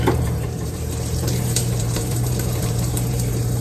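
A sandwich frying in butter and oil in a lidded grill pan: a faint, muffled sizzle with scattered small crackles, over a steady low hum.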